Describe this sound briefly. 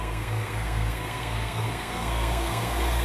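Northern Class 195 diesel multiple unit pulling out under power.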